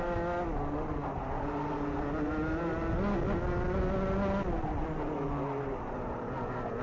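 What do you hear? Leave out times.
Onboard sound of a Rotax Junior Max kart's 125cc single-cylinder two-stroke engine at racing speed. Its buzzing note climbs along the straights and falls away into the corners.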